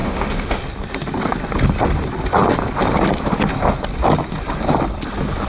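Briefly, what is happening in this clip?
Mountain bike being ridden on a trail: wind rushes on the microphone while the bike rattles and knocks over the rough ground.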